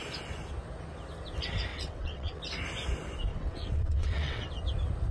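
Three-week-old chicks peeping: a scatter of short, high chirps, some sliding in pitch, over a low rumble that swells about three and a half seconds in.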